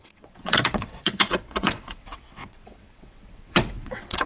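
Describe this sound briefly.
Hand ratchet clicking in short, irregular runs while backing out the 10 mm bolts that hold a pickup's parking brake pedal assembly.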